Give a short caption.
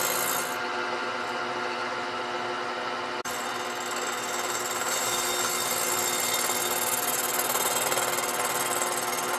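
Vertical milling machine running with its cutter machining the TIG-welded cast-aluminium muffler flange of a Stihl MS 661 cylinder flat: a steady machine hum under a hissing cutting noise.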